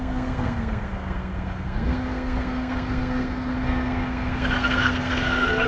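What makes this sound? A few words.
RC airplane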